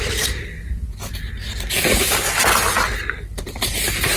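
Paper pages of a three-ring binder being turned by hand, with soft rustles and light clicks and two short quiet gaps between page turns.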